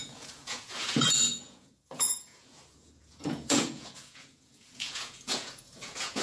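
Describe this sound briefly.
A string of metal clanks and knocks, some ringing briefly, as a workpiece is unclamped and lifted off a lathe.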